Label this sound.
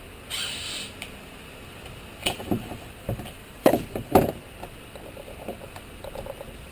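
utility knife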